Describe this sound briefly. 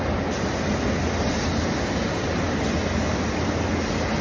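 Steady rush of air in a paint spray booth: the booth's airflow and the compressed-air spray gun hissing as paint is sprayed, loud and unchanging.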